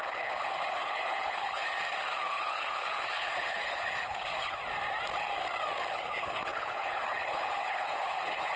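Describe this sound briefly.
A radio-controlled buggy's motor whining loudly, its pitch rising and falling as the car speeds up and slows.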